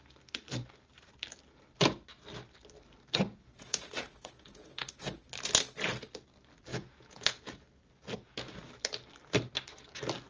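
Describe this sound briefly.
Thick slime, clear slime mixed with clay, paint and makeup, being kneaded, folded and stretched by hand, giving irregular sharp pops and crackles with softer squishes in between.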